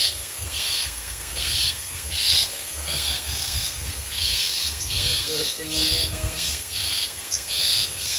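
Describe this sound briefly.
Long-tailed shrike (cendet) calling in the wild.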